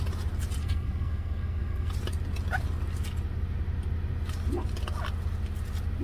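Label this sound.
hum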